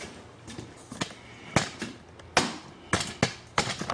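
Hard plastic knocks and clacks as the BMW 128i's plastic air filter housing cover is worked loose and pulled off by hand: a few sharp separate knocks, then a quicker cluster near the end, over a faint low hum.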